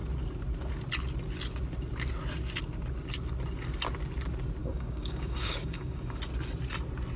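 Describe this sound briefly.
A person chewing and eating, with scattered clicks and light scrapes of a plastic fork against a foam takeout container and a couple of short mouth sounds, over a steady low hum inside a car.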